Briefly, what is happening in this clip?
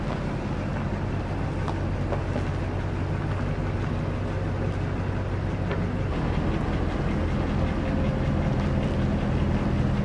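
Pickup truck engine running steadily while the truck backs up slowly.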